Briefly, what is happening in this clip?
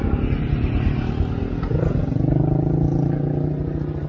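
Single-cylinder motorcycle engine revving under load as the bike is ridden up a steep off-road climb.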